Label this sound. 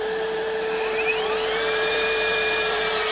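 miter saw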